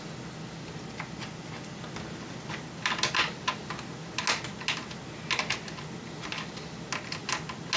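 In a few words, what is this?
laptop casing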